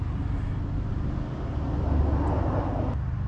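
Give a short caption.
Steady low outdoor background hum.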